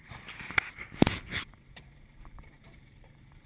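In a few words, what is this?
handling noise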